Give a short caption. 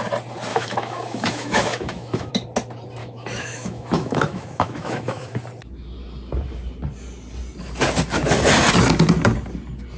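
Cardboard packaging being handled: a large shipping box's flaps and inner lid opened, with scattered knocks, taps and rustling of cardboard and foam.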